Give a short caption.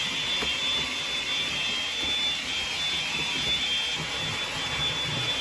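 Makita CL108 cordless stick vacuum switching on and spinning up.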